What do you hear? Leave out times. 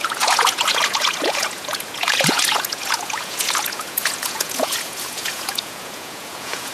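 A hooked grayling splashing at the surface close to the bank as it is played in and landed.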